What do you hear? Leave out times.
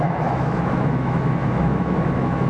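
Kintetsu 5211-series electric train running at steady speed between stations, heard inside motor car Mo 5261: a continuous, even rumble of motors and wheels on the rails with a faint steady whine above it.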